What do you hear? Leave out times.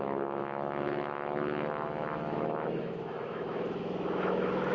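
North American SNJ-3 Texan's Pratt & Whitney R-1340 Wasp nine-cylinder radial engine and propeller during aerobatics.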